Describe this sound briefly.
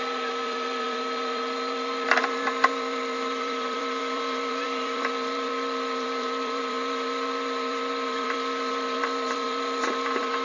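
A steady, unchanging hum of several held tones, with a few faint clicks and taps scattered through it.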